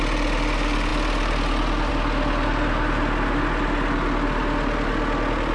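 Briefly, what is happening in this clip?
LKT 81 Turbo forestry skidder's turbo diesel engine running steadily.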